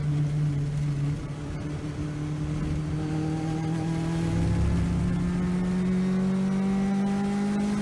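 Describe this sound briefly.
Race car engine heard from inside the cockpit at speed on track.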